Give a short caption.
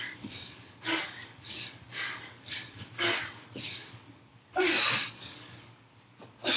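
A woman breathing hard from high-intensity exercise.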